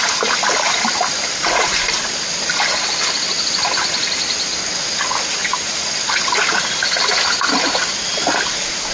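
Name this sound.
footsteps in water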